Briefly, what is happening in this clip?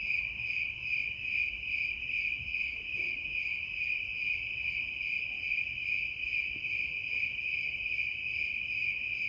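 Night-singing insects in full chorus.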